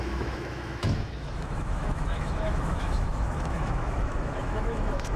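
Steady low rumble of a motorhome driving, its engine and road noise heard from inside the cab, with a sharp click about a second in.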